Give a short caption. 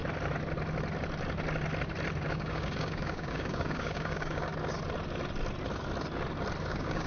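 Westland Sea King helicopter's main rotor and twin turbines running as it flies a low display, a steady loud rush with a constant low hum.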